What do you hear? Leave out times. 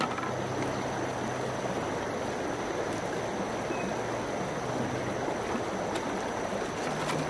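Steady rush of a flowing river.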